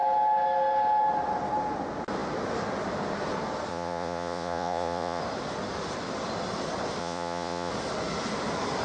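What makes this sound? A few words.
steam locomotive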